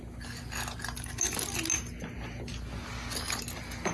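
Hard seashells clinking and rattling against each other in a bin as a large dog noses through them, with two sharper clicks about one and a half and two seconds in.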